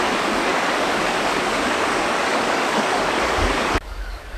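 A stream's water rushing steadily, cutting off suddenly about three and a half seconds in to a quieter forest background with a few faint bird chirps.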